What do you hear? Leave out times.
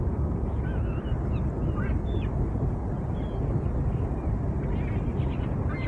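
Birds calling in short, scattered calls over a steady low rumble.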